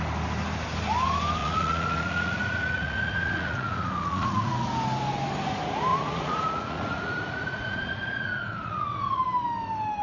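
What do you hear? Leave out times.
Ambulance pulling away with its engine noise building.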